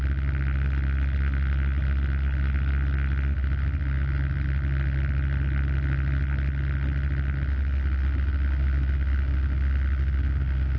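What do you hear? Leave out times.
MTD snowblower's 5 hp single-cylinder engine running steadily under load, throwing snow.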